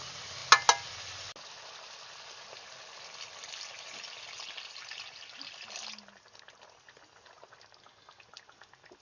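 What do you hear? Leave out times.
Fish curry sizzling and bubbling in a metal kadai over a wood fire.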